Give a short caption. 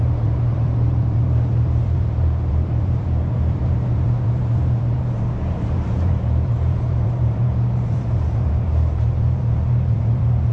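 Steady low rumble.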